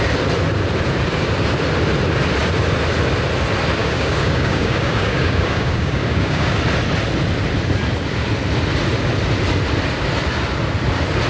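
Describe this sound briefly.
Freight train's tank wagons rolling past, their wheels steadily rumbling and clattering on the rails.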